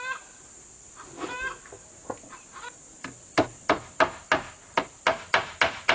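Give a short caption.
Claw hammer nailing together a wooden plank frame.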